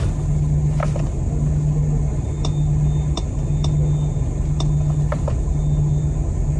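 About six sharp, irregularly spaced clicks from a Mercedes-Benz W206 C-Class's steering-wheel touch controls, pressed to scroll through the instrument-cluster views. Under them runs a steady low hum in the cabin of the standing car.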